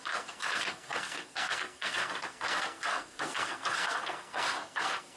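Plastic shower curtain crinkling and rustling in quick, uneven bursts, about three a second, as a cat bats and claws at it.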